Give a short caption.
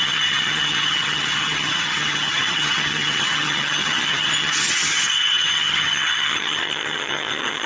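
Steady running noise of a bottle de-palletizer and its conveyor line, with a constant high whine and a low hum underneath.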